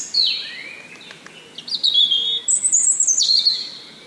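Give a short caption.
Songbirds chirping and singing outdoors, a steady run of short, high phrases with some louder bursts.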